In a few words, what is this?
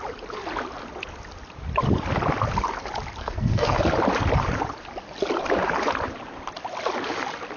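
kayak paddle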